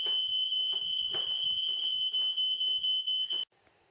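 Smoke alarm sounding a loud, continuous high-pitched tone that cuts off suddenly near the end, with a few faint knocks underneath.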